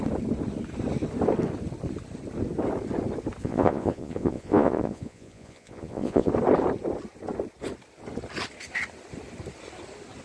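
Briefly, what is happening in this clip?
Wind buffeting the microphone over the sound of sea waves.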